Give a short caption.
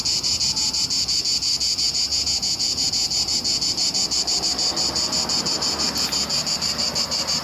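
Insects chirring.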